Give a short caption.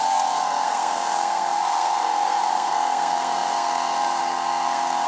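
12 V DC twin-cylinder portable air compressor running steadily while inflating a bicycle tyre, with a strong steady whine and motor hum.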